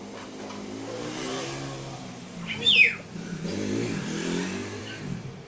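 A motor vehicle engine running in the background, its pitch rising and falling. About two and a half seconds in comes one short, high squeal that falls quickly in pitch, the loudest sound here.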